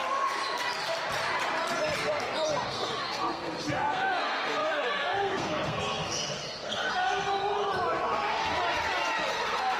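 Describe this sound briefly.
Basketball game play in a gym: the ball bouncing on a hardwood court as players dribble, with voices calling out over it, all echoing in the hall.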